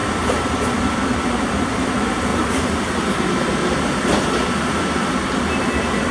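Steady hum and rumble inside a JFK AirTrain people-mover car standing at a station with its doors open, with a few faint clicks.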